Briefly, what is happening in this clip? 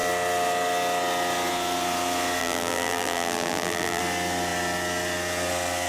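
FPEC vacuum paddle blender running on test: the electric drive motors and pumps give a steady machine hum with several steady tones above it.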